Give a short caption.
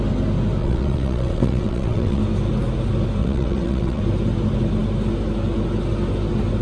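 Steady low hum that does not change, with no speech over it.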